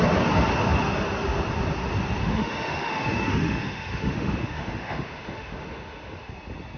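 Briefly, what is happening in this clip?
Electric regional trains in a station.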